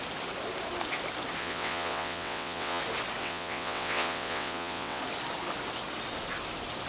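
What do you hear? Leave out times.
Steady rain falling, with scattered individual drops ticking sharply close by.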